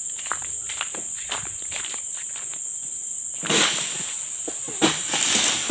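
A steady, high-pitched insect drone runs under irregular footsteps crunching over the plantation floor, which is littered with dry palm fronds. The footsteps grow louder and rougher a little past halfway.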